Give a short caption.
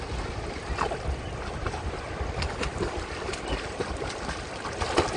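Dogs swimming and splashing in a shallow, flowing river over running water, with a low wind rumble on the microphone.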